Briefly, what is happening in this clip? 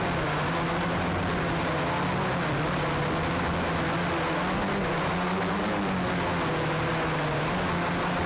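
Flexify multirotor drone's motors and propellers humming steadily over a rushing noise as heard from its onboard camera.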